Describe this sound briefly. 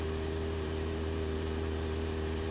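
Cessna 172 Skyhawk's piston engine and propeller droning steadily in cruise, heard from inside the cabin.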